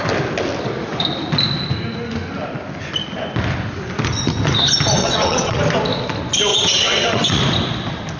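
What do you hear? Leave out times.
Live pickup-style basketball game in a large echoing gym: a basketball bouncing on the hardwood, sneakers squeaking in short high chirps, and players shouting indistinctly to each other.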